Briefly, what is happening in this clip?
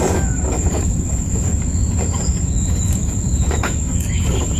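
Outdoor ambience with a steady high-pitched insect drone, such as crickets, over a low rumble.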